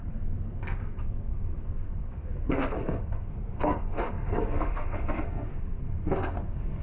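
Irregular rustles, clicks and light knocks as green glass nesting bowls are handled and bits of paper packaging are peeled off them, busiest in the middle.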